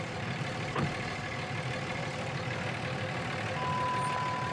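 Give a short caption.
Vehicle engine running steadily as it drives, with a few sharp knocks and rattles.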